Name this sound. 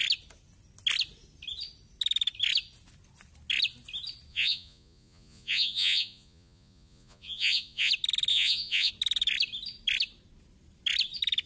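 songbird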